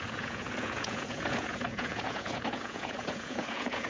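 Mountain bike rolling over a rough, rocky trail: steady tyre noise with a constant clatter of small knocks and rattles from stones and the bike.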